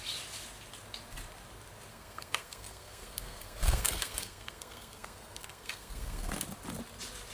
Sound effects > Animals
20250905 18h36 Gergueil - Birdfeeder A-B 1m DJI3
Subject : A A-B 1m wide recording of a bird-feeder in Gergueil. Mics were both about 1m away from feeder but up a tree where the birds hang out. Date YMD : 2025 September 05 around 18h36 Location : Gergueil 21410 Cote d'or France Hardware : DJI mic 3 A-B configuration, internal recording original. Weather : Little wind, some clouds nice temp but on the cold side. Processing : Synced trimmed and normalised in Audacity. Notes : They're eating sunflower seeds :) Tips : ITD stereo, not suited for speaker audio.
Cote-dor, 21410, flaps, MIC-3, picking, A-B, France, ITD